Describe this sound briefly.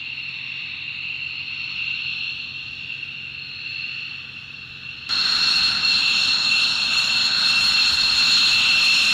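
F-15 Eagle's twin jet engines running at low taxi power during landing rollout and taxiing: a steady high-pitched whine over a rushing noise.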